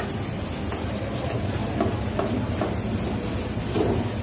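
Chicken pieces and whole tomatoes sizzling steadily in hot fat-tailed sheep fat in a steel karahi wok, with a few short knocks of a metal ladle against the pan.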